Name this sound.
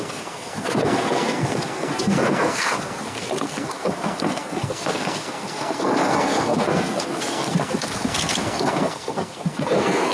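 wind and waves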